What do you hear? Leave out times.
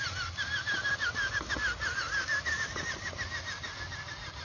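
Radio-controlled scale model tractor driving over gravel and mud.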